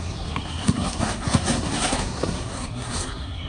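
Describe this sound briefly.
Handling noise from a nylon backpack being moved by hand: fabric rustling with irregular soft knocks and clicks.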